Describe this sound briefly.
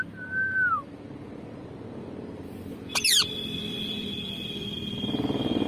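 Rose-ringed parakeet giving shrill, falling screeches.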